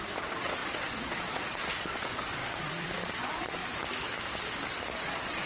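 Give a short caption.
Heavy rain falling steadily on flooded ground, an even hiss with sharp ticks now and then from large drops landing close by.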